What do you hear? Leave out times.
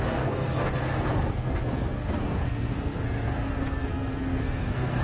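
KTM 690 Enduro R's single-cylinder engine running under way.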